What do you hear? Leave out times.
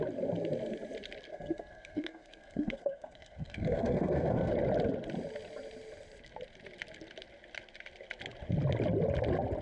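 A scuba diver's breathing heard underwater.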